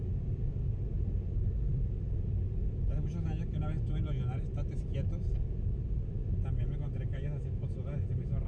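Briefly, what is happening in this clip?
Steady low rumble of a car's engine and tyres, heard from inside the cabin while driving along a concrete street.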